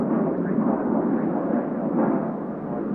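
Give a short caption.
Jet airliner engines at high thrust.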